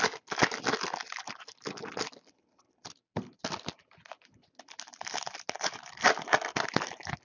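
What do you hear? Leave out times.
Foil packs of Panini NBA Hoops basketball cards being torn open and crinkled by hand, in repeated bursts of ripping and rustling with brief pauses between them.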